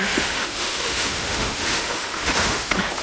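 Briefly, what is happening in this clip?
Rubbish being rummaged through by hand in a dumpster: a continuous dense crackling and rustling full of small knocks, with glass bottles clinking and knocking.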